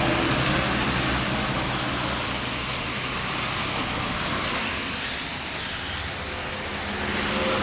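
Motor traffic passing on a wet road: tyres hiss on the wet asphalt over the low drone of engines. It swells about half a second in and again near the end as vehicles go by.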